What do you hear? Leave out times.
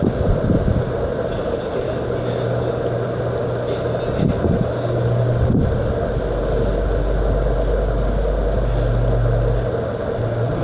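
A steady mechanical hum, like an engine running, that swells and fades in its lowest notes. Several sharp knocks are scattered through it.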